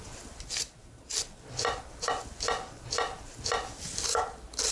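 Chef's knife chopping an onion on a wooden cutting board: sharp knocks of the blade striking the board, evenly paced at about two a second, faint at first and louder from about two seconds in.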